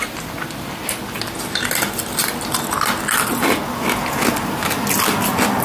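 Soft, irregular mouth clicks and smacks of lips and tongue, like slow chewing, close to the microphone.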